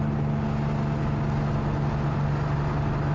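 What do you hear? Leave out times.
1969 Porsche 911T's air-cooled flat-six engine running at a steady cruise, heard from inside the cabin, its drone holding one pitch throughout.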